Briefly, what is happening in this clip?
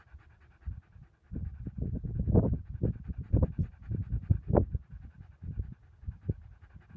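A dog panting hard close to the microphone, in bouts of quick breaths with quieter pauses between.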